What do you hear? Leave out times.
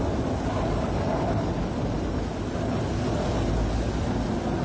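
Tunnel boring machine running at breakthrough: a steady, loud rumble of heavy machinery that holds constant throughout.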